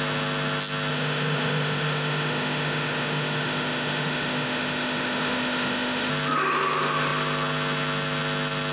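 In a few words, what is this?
mains hum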